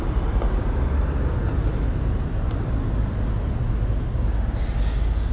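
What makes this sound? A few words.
traffic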